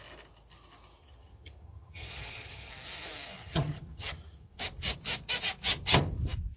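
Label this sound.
power drill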